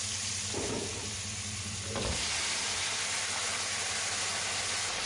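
Cut vegetables, eggplant and potato among them, sizzling as they are dropped into hot oil in a wok, a loud steady hiss that grows louder about one and a half seconds in as more vegetables go in.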